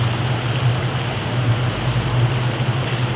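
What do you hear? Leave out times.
Fresh-cut potato fries deep-frying in the baskets of a commercial fryer, the hot oil bubbling and sizzling steadily over a steady low hum.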